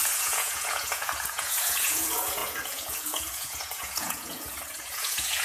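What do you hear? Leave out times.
Pieces of rohu fish sizzling in hot oil in a wok.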